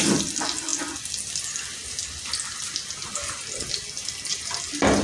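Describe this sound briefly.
Chopped onion, green chillies and curry leaves sizzling in hot oil in a clay pot.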